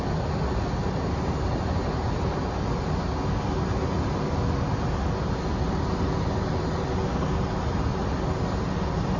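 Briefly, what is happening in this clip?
Helicopter rotor and turbine engine running steadily, heard from aboard the helicopter: a rapid chop of the rotor blades under a high steady whine.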